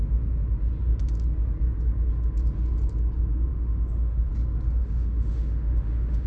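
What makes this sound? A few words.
cat toy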